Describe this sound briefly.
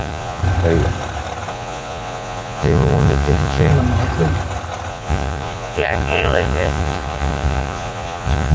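Dragster engines idling in the lanes, a low, uneven rumble heard faintly, with faint voices in the background.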